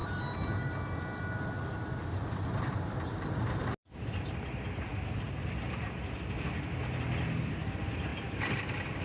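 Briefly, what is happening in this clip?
Steady engine and road noise of a sugarcane truck heard from inside its cab while it drives.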